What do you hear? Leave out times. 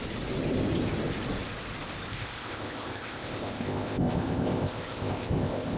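Steady rain hitting a window pane.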